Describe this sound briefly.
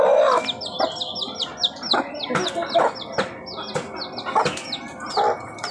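Chickens clucking: a mother hen's short repeated clucks.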